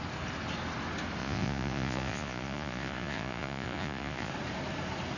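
The 1991 Chevrolet S10 Blazer's 4.3-litre V6 gas engine running steadily, a little louder about one and a half seconds in.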